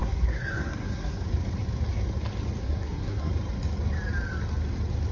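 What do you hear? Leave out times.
Steady low outdoor rumble.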